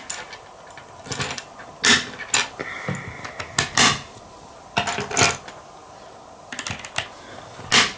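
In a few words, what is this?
construction toy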